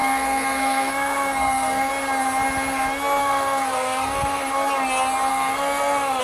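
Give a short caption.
Flexible-shaft rotary tool running with a steady whine as its bit shapes a wooden knife handle, the pitch dipping slightly now and then as the bit bears into the wood.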